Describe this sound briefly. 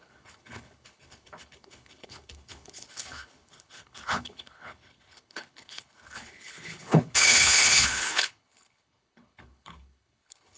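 Workshop handling noises: scattered clicks, scrapes and rustling tears.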